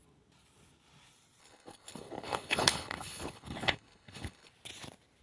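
A page of a large picture book being turned, the paper rustling and crinkling for about two seconds, with a few fainter paper sounds just after.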